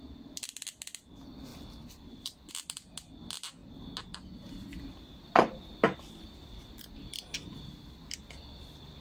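Light clicks and taps of the small plastic jet and nozzle piece of a Briggs & Stratton 500E carburetor being handled and turned in gloved fingers, with two sharper clicks about halfway through.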